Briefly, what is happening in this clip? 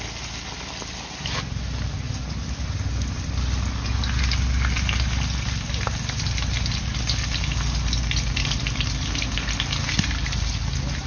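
Food sizzling as it fries in a pan, with scattered sharp clicks and scrapes of stirring.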